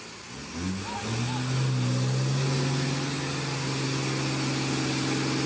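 Heavy diesel engine revving up about half a second in, then held steady at high revs under load while working the mud-stuck, log-laden truck.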